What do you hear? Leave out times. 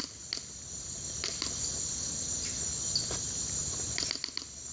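Steady high-pitched drone of tropical insects calling.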